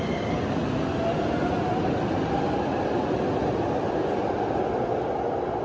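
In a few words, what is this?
subway train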